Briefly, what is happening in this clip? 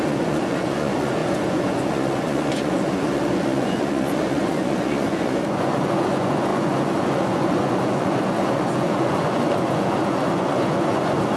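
Steady cabin noise of a Boeing 767-300 in cruise: engine and airflow noise heard from a window seat near the wing.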